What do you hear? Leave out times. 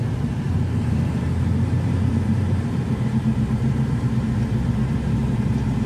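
Car engine and road rumble heard from inside the cabin while driving.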